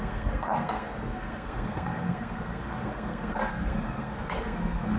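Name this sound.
computer mouse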